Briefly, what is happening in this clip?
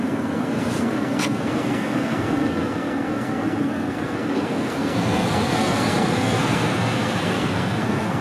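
Steady engine and tyre noise heard from inside a moving car.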